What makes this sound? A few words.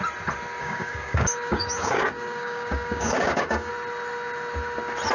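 metal pipe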